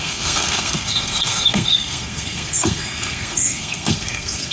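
Three sharp machete chops into a woody water vine, about a second apart. Small birds chirp between the strokes.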